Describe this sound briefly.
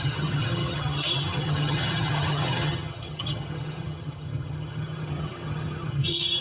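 Road traffic.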